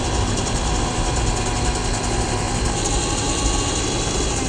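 Electric mixer-grinder (mixie) motor running at full speed, blending pomegranate seeds with curd in its plastic jar. Its pitch drops near the end as it winds down.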